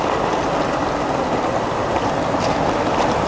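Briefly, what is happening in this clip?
O gauge tinplate model train, a Bassett-Lowke 4-6-2 Princess Elizabeth hauling Darstaed coaches, running on metal track with a steady rolling rumble.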